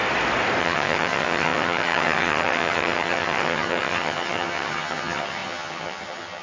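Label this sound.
water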